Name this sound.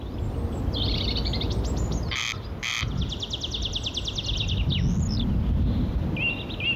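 birds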